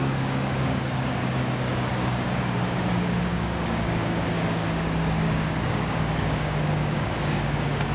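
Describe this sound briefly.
A wood chipper's engine running steadily.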